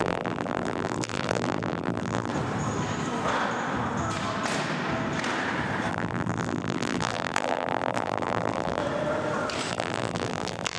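Skateboard wheels rolling on a concrete floor, with the thuds and clacks of boards popping and landing several times, and voices in the background.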